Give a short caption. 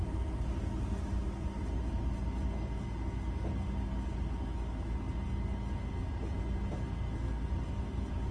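ÖBB class 4020 electric multiple unit running along, heard from inside the passenger car: a steady rumble of wheels on track.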